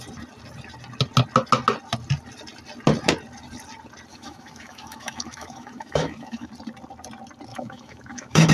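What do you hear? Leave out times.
Wet, pulpy grated onion and water pouring and being scraped from a bowl onto a chicken in a metal cooking pot, with a scatter of sharp knocks of the spoon and bowl against the pot.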